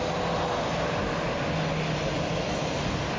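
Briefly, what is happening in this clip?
Boeing 737-800 taxiing, its two CFM56-7B jet engines running at taxi power: a steady high whine over a low rumble, swelling and easing a little as the aircraft turns.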